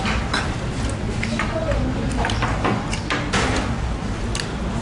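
Eating at a table: scattered sharp clicks and taps of utensils and dishes, over a steady low background hum.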